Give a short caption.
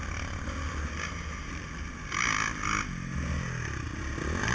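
Motocross dirt bike engine running hard around a track, its pitch rising and falling as the rider works the throttle.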